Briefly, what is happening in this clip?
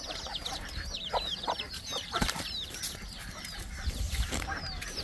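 A group of small birds cheeping.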